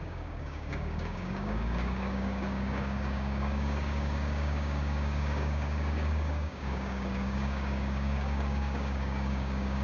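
Diesel engine of a Mack dump truck revving up about a second in and holding at high speed while the hydraulic hoist raises the dump bed, with a brief drop about six seconds in.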